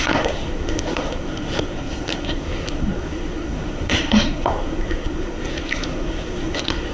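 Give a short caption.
Glass and water bottle handled close to the microphone.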